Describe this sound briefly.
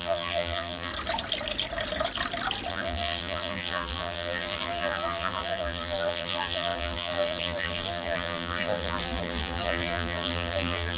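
Aquarium water bubbling and trickling steadily, full of tiny bubble pops and drips.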